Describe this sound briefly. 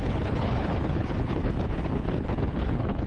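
Three small RC turbine jet engines on a go-kart running on Jet-A, at full throttle for a thrust test.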